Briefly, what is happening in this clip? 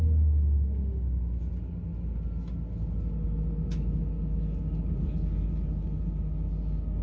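British Rail Class 170 diesel multiple unit heard from inside the carriage while running, its underfloor six-cylinder MTU diesel engine and track noise making a steady low drone.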